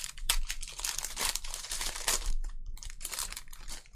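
Shiny foil trading-card pack wrapper being torn open and crumpled by hand, an irregular run of crinkling and crackling.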